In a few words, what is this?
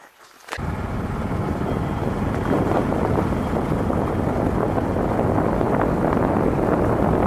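wind noise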